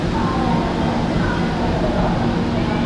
Soundscapes > Urban
250806 192901 PH Travelling in MRT through Manila
Traveling in MRT. (metro rail transit) through Manila (binaural, please use headset for 3D effects). I made this binaural recording while travelling in MRT (metro rail transit) through Manila (Philippines), from North Avenue station to Taft Avenue station. First, I’m waiting the train on the platform, and when it arrives, I come in. Then, one can hear passengers chatting, the doors of the train opening and closing, the buzzer when the doors close, voices announcements, and more. At the end of the file, I exit from the train. Recorded in August 2025 with a Zoom H5studio and Immersive Soundscapes EarSight Binaural microphones. Fade in/out and high pass filter at 60Hz -6dB/oct applied in Audacity. (If you want to use this sound as a mono audio file, you may have to delete one channel to avoid phase issues).
station, MRT, people, field-recording, train, Manila, kids, announcements, atmosphere, binaural, passengers, buzzer, platform, noise, women, ambience, Philippines, soundscape, doors, public-transportation, horn, voices, children, noisy, men